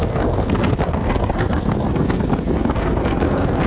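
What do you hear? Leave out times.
Steady wind rush buffeting the microphone of a camera on a moving motorcycle.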